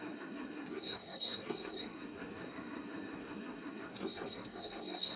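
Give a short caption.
Caged white-eye (pleci) singing.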